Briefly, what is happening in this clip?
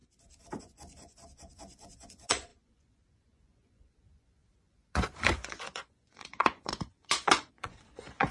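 Hard shells of surprise eggs being chipped and broken open by hand with a tool: clusters of cracking, scraping and crumbling.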